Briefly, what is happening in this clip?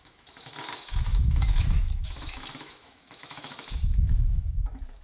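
Manual chain hoist worked by its hand chain, rattling and clattering in several bursts.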